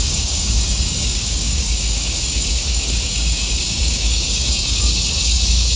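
Steady chorus of insects chirring outdoors, with a constant low rumble underneath.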